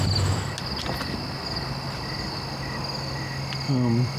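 Crickets chirping in a steady high trill, with a brief murmur from a man about four seconds in.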